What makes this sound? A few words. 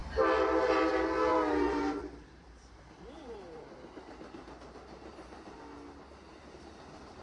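train horn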